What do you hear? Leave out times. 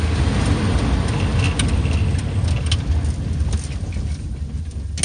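Morris Minor with a Marina 1300 engine heard from inside the cabin at road speed: a steady low engine drone under tyre and wind noise.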